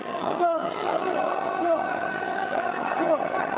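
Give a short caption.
Many voices shouting and calling out over one another, ringside shouting from spectators and corners at a kickboxing bout, echoing in a large hall. A few sharp knocks of blows are heard.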